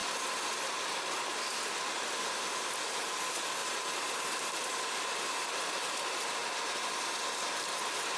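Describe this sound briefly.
Shop vacuum hose sucking sawdust off a freshly CNC-cut plywood sheet: a steady rushing hiss.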